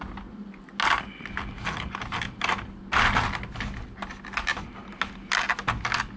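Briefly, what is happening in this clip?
Clear plastic blister tray clicking and crinkling as small figure parts are handled and picked out of it.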